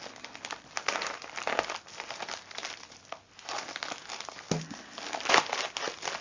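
Padded plastic mailer crinkling as it is slit open with a pocket knife and its contents pulled out: irregular crackling rustles, with a short lull midway and the loudest rustling near the end.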